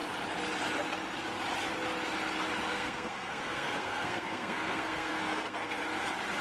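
Heavy diesel engine of an eight-wheeled tipper dump truck running steadily as the truck drives across a dirt site, a constant engine drone with a broad noisy wash.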